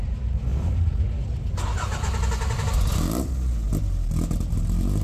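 Triumph TR4A's four-cylinder engine idling with a steady low exhaust rumble, revved briefly about three seconds in, the pitch rising and falling back.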